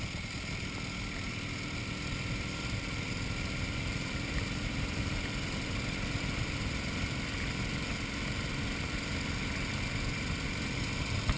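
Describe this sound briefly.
1931 Indian 101 Scout flathead V-twin running steadily under way at road speed, heard from the rider's seat.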